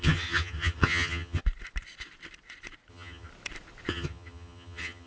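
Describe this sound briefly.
Irregular crunching and scraping on a shell-and-gravel beach, with many sharp clicks and knocks from the camera being handled and carried.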